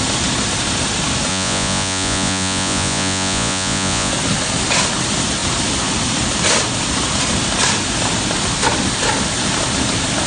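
Grain bin unload auger running while shelled corn drains into it: a loud, steady rushing with a low mechanical rumble underneath, and a few sharp clicks partway through.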